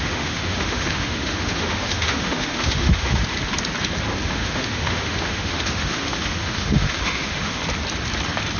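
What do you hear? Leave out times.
Steady rain falling in a thunderstorm, an even hiss, broken by four brief low thumps.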